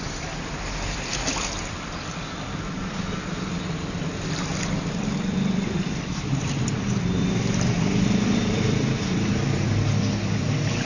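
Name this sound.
boat motor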